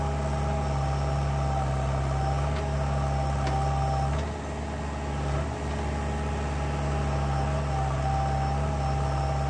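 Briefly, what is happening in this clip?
Diesel engine of a JCB 3DX backhoe loader running steadily, with a steady high whine over it. The note eases off briefly a few times.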